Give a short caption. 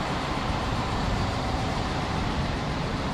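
Heavy corn-harvest machinery running steadily: a low engine hum under a loud, even rush of machine noise.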